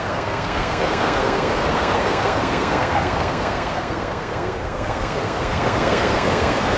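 Surf washing up on a sandy beach: a steady rush of small waves that eases a little about four and a half seconds in, then swells again.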